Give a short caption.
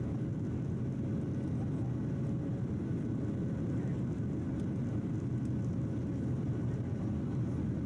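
Boeing 737-700 cabin noise during the climb after takeoff, heard inside the cabin: the steady low rush of its CFM56-7B jet engines and the airflow.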